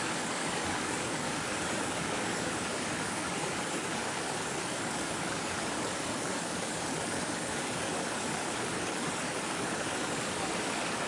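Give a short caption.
Muddy rainwater runoff flowing and splashing over rocks in a small stony watercourse, a steady, loud rush of water with no breaks.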